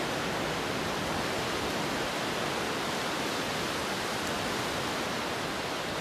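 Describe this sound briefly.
Steady, even rushing noise like running water or surf, continuous and without breaks.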